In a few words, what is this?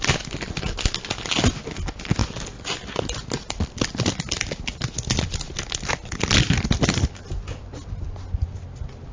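card pack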